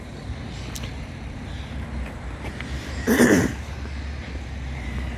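Steady low rumble of town traffic, broken about three seconds in by one brief, loud burst of noise.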